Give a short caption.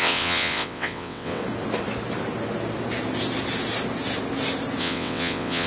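Rubbing and scrubbing on a metal hydraulic-tile mold by hand.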